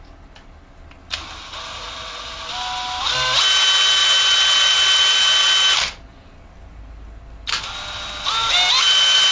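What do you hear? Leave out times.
Cordless drill with a small bit, spun up in steps on the trigger to a steady high whine while it bores a bolt clearance hole through a resin-printed part.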